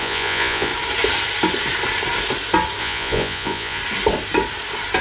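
Tomato, onion and spice masala sizzling in oil in a stainless steel pot while a wooden spatula stirs it, scraping and knocking against the pot every so often.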